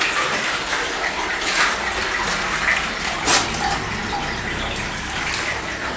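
Spring water running and trickling through a stone underground channel, a steady rushing sound, with a few sharp clicks or drips, the loudest about halfway through.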